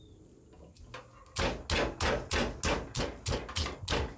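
Stone pestle pounding in a stone mortar, crushing bird's eye chilies for green curry paste. The strokes start about one and a half seconds in and follow one another steadily, about three a second.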